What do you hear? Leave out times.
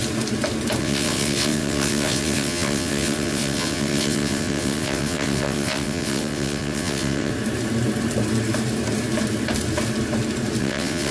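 Egg-yolk-coated rice frying with diced ham and sausage in a nonstick wok: a steady sizzle under the scraping and light tapping of a wooden spatula stirring it through.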